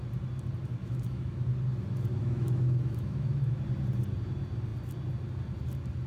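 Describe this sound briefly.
A steady low rumble throughout.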